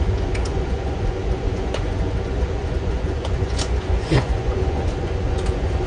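Steady fan hum of a Ninja Foodi air fryer running, with a few faint clicks.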